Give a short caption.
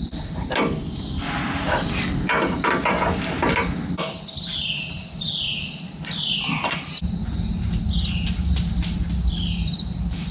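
Steady high chorus of insects calling.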